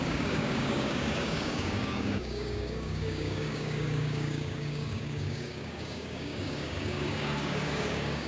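Steady motor-vehicle and road traffic noise. About two seconds in it cuts abruptly to a lower engine hum.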